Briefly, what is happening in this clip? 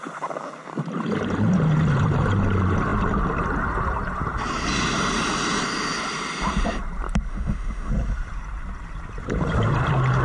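Scuba diver breathing through a regulator underwater.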